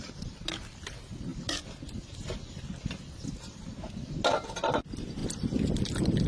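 A metal utensil clinking and scraping in a wok of chicken drumsticks simmering in liquid: scattered light knocks, then two louder clatters about two-thirds of the way through. Wet handling sounds follow near the end.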